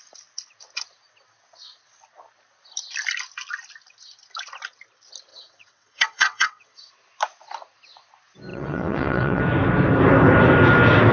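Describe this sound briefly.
Small scattered taps and drips.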